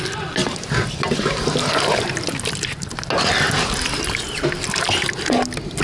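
A wooden spatula stirring marinated chicken pieces in a metal pot: irregular wet, squelching scrapes, with several sharp knocks as the spatula hits the pot.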